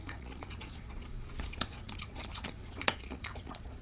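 Close-miked chewing of fried chicken nuggets: irregular wet mouth clicks and soft crunches, with a couple of sharper clicks near the end.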